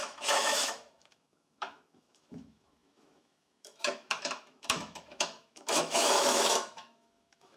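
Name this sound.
cordless drill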